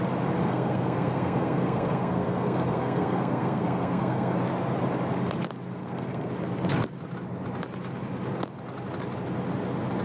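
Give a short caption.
Steady engine hum and road noise inside a moving vehicle at motorway speed.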